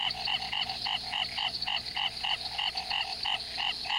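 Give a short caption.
A tree frog calling.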